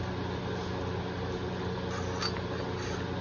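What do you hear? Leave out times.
A few small clicks of handling over a low steady hum.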